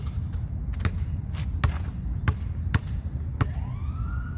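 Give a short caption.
Basketball bouncing on an asphalt court, dribbled in runs of sharp bounces between free-throw shots, over a steady low rumble.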